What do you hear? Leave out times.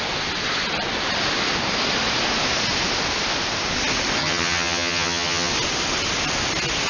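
Loud, steady rush of air over the microphone of a camera riding on an RC glider's wing in flight in gale-force wind.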